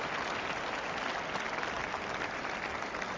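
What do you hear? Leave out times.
Arena crowd applauding, a dense patter of many hands that slowly fades.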